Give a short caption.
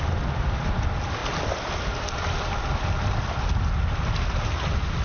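Wind buffeting the microphone in a steady low rumble, with small waves washing over the rocks at the foot of a seawall.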